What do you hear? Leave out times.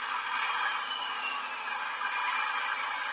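Diesel engine sound of a Class 37 locomotive, the English Electric V12, played by a LokSound v5 sound decoder through the small speaker of an OO gauge model running on a rolling road.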